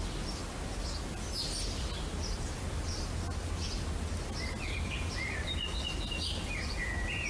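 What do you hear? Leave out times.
Small songbirds chirping and calling, with many short high chirps and quick sweeping notes coming in clusters, over a steady low background rumble.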